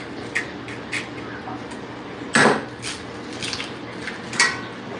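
Raw eggs being cracked over stainless steel bowls: a loud sharp knock about halfway through, with a few lighter taps and clicks around it.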